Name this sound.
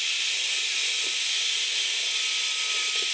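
drill press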